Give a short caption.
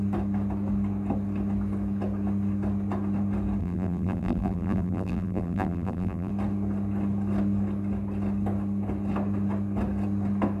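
Midea front-loading washing machine turning its drum with a blanket inside.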